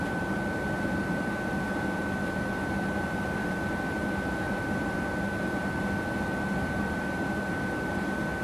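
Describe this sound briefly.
Steady cabin noise of a Boeing 767-300ER in cruise, a constant rush of airflow and engine noise with a thin high tone held throughout.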